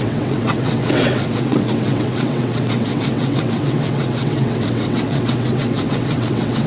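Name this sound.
toothbrush scrubbing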